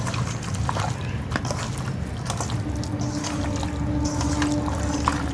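A hand squeezing and mixing raw chicken pieces in a wet marinade of onion, masala paste and mustard oil in a steel bowl: soft wet squishes and small scattered clicks. A faint steady tone is held from about halfway to near the end.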